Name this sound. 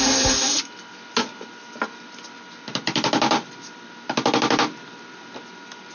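drill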